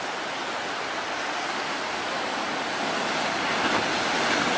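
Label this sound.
ocean waves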